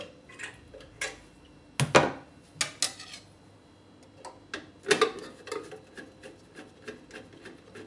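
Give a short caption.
Pliers and small metal hand tools clicking, snapping and clattering against the microwave's wiring and chassis as the high-voltage diode is unhooked and removed, in irregular clicks with a few louder knocks.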